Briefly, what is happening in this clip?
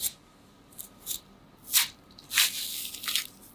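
A pomelo being pulled apart by hand, its thick white pith and segment membranes tearing in a series of short rasping tears.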